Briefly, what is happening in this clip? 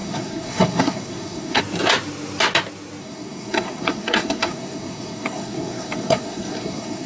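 A pot of thick meatball curry simmering under a glass lid, with about a dozen sharp, irregular ticks and pops as bubbles burst and spatter against the lid, over a faint low hum.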